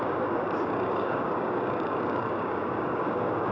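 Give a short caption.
Steady road and engine noise inside a car cruising at highway speed, picked up by a windshield dashcam.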